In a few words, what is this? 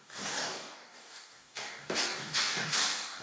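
filling knife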